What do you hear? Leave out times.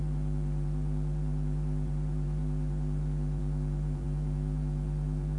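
Steady electrical hum: one low tone with a stack of even overtones, unchanging in pitch and level, with no other sound over it.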